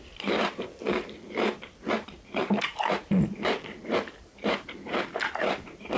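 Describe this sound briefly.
Close-miked biting and chewing of a raw green pepper.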